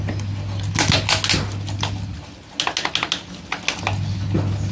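Two bursts of quick sharp clicks and clatters, about a second in and again near three seconds, from a small engine part being knocked about and handled in a plastic tray of cleaning fluid. A steady low hum runs underneath and drops out briefly midway.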